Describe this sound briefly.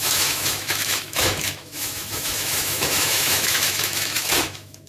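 Plastic grocery bags rustling and crinkling while groceries are unpacked, with sharp knocks as bottles, cartons and packets are set down on a kitchen counter.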